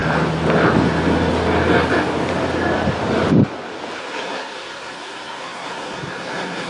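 Wind buffeting the microphone: a low rumble and hiss that drops away about halfway through, leaving a quieter, steady background.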